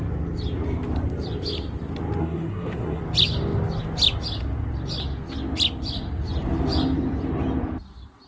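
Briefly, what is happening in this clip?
Sparrows chirping, short high calls repeated in quick succession, over a low background rumble.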